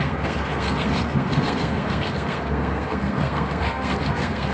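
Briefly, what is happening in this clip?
Gloved hands rolling minced meat into balls between the palms: a continuous rubbing of thin disposable gloves against each other and the meat, with a couple of short clicks.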